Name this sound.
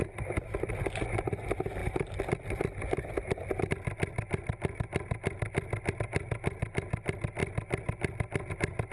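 motor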